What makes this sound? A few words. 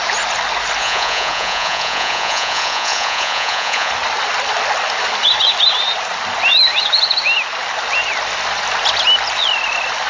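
stream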